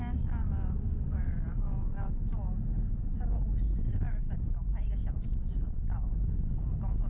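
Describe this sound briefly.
Loud, steady low rumble of a moving car heard from inside the cabin, with voices talking over it at times.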